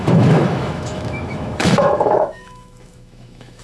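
A rushing noise, then a single sharp thunk about two seconds in with a short ring after it, then near quiet.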